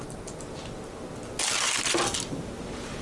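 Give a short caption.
Soft scrapes and clicks of a wooden spoon scooping a mayonnaise filling out of a ceramic bowl and spreading it onto a slice of white bread.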